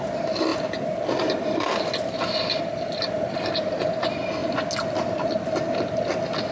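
Close-miked chewing of a poke bowl: soft wet mouth sounds with many small clicks, two louder clicks about a half and one and a half seconds in. A faint steady hum runs underneath.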